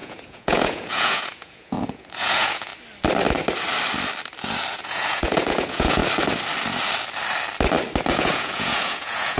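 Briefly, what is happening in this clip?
Da Wei Detonator 196-shot compound firework box firing: a dense, near-continuous string of shots and aerial bursts.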